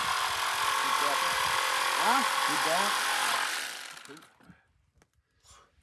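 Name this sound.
power tool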